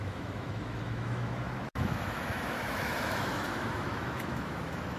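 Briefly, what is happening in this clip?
Road traffic passing, cars and vans going by, with the sound changing abruptly several times.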